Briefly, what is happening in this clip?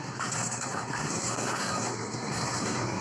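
Stick (MMA) arc welding with a small inverter welder.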